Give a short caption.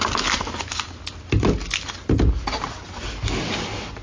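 A cardboard trading-card hobby box being opened by hand: the lid and inner cardboard flap lifted and the wrapped card packs taken out and set on a table, giving irregular rustling and scraping with a few sharp knocks.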